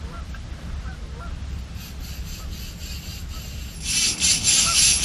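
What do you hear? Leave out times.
Ice-fishing reel being cranked to bring up a hooked crappie.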